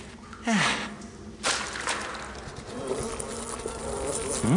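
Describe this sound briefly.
Flies buzzing.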